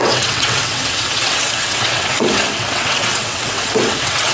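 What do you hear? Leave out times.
Boneless chicken cubes sizzling in oil in a frying pan.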